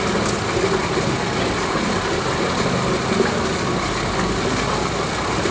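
A steady low mechanical hum with no distinct events.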